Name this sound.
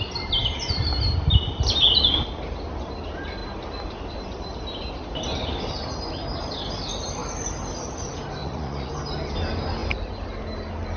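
bird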